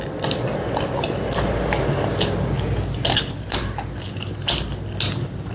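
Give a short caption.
Close-up chewing of soft Swedish meatballs in gravy.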